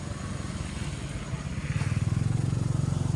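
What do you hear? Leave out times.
Road traffic passing.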